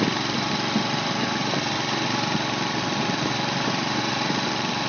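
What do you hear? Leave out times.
Kohler 25 hp gas engine running steadily under load, driving a small 25-cubic-foot feed mixer that is turning a load of hay, with a few light knocks.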